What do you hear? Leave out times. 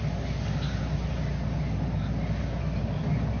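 Steady low rumble of a bus's engine and running gear, heard from inside the passenger cabin while the bus is moving.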